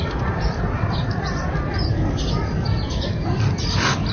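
Small birds chirping repeatedly in short high calls over a steady low rumble, with a brief rustle about four seconds in.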